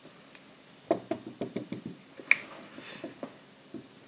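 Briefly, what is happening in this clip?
Marker pen on a whiteboard.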